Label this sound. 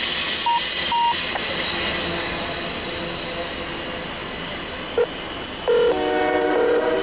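diesel locomotive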